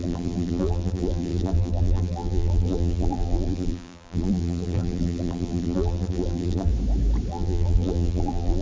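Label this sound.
water bubbling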